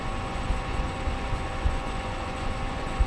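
Steady background hum and hiss with a few constant thin tones and some faint, irregular low bumps.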